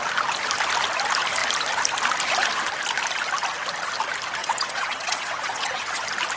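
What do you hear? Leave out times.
Shallow river water flowing steadily.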